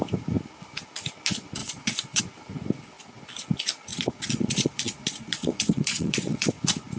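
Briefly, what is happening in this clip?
Tarot deck shuffled by hand: a long, irregular string of quick card clicks and snaps.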